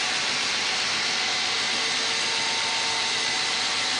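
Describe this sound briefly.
Sawmill band saw running steadily as its blade rips lengthwise through a teak log: a loud, even noise with a thin steady whine.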